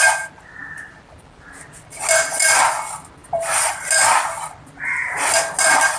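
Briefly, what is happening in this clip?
An aluminium pot clinking and ringing in irregular knocks as a hand mixes flour, sugar and egg into a crumbly dough in it, with glass bangles on the wrist clinking against the metal. Many knocks carry the same ringing note of the pot.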